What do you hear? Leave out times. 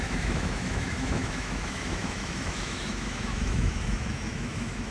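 Low, steady rumble of car and van engines idling on a ferry's vehicle deck.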